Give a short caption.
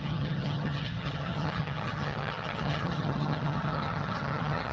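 LNER A4 Pacific 'Bittern', a three-cylinder steam locomotive, running past at speed: a steady rushing noise with a few faint clicks.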